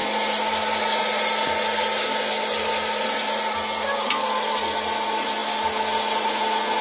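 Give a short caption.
Presto PopLite hot-air popcorn popper running: its blower fan gives a steady hum and rush of air, with the kernels rattling as they swirl in the chamber before popping starts.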